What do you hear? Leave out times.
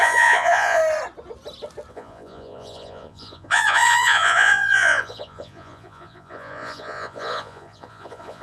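Gamefowl roosters crowing in turn from their pens.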